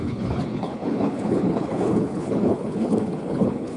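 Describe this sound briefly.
Passenger train rolling away over rough jointed track.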